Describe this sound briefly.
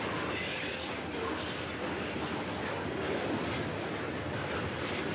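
CSX coal train's loaded hopper cars rolling past, a steady loud rumble and clatter of steel wheels on rail joints, with a few brief high wheel squeals.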